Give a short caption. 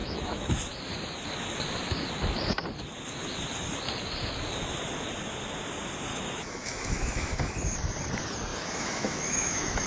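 Whitewater rapids rushing loudly around a kayak, heard close up with water splashing over the microphone.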